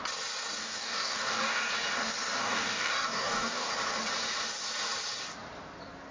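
500 W fiber laser cutting machine cutting 1 mm stainless steel sheet: a loud, steady hiss of assist gas blowing through the cutting nozzle. It starts abruptly just after the beginning and cuts off abruptly about five and a half seconds in, leaving a quieter machine noise.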